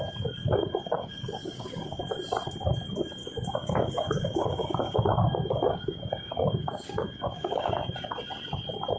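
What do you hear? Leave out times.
Fast, irregular rattling and clicking inside a moving car, of the kind a loosely mounted camera or cabin trim makes as it shakes with the road. A faint steady high whine runs under it.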